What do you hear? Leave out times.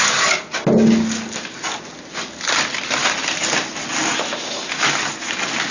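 Plastic wrapping crinkling and polystyrene foam packing rubbing and creaking in irregular bursts as a computer monitor is lifted out of its box.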